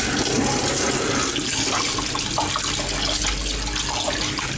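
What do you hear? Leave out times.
Kitchen tap running into a glass bowl of raw chicken pieces in a steel sink, the water splashing steadily as hands rub and turn the pieces, with a few light knocks from handling.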